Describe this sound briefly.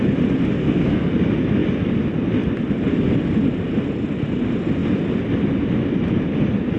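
Strong wind buffeting the microphone: a steady, loud low rumble.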